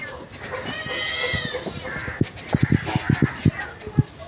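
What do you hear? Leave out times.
A cat meowing.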